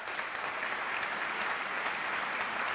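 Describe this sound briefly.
Audience applauding.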